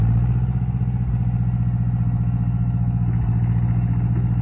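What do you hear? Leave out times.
International 544 tractor's engine running steadily under load while it drives a rear-mounted rotary tiller through the garden soil. The engine note sags briefly a few times as the load changes.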